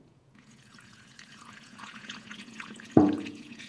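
Premixed two-stroke fuel pouring from a can through a plastic funnel into a chainsaw's fuel tank, a steady splashing trickle that starts about half a second in. One sharp knock about three seconds in.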